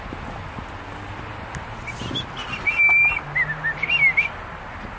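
A short run of clear whistled notes about two seconds in: one held note, then a few quick rising and falling ones, over a steady background hiss.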